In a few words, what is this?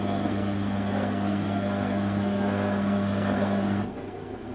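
washing machine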